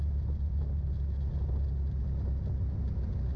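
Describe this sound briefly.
The 1970 Plymouth Duster's 440 big-block V8, heard from inside the cabin while driving, running loud and steady under throttle.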